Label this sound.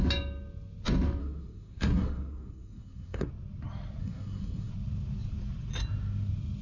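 hammer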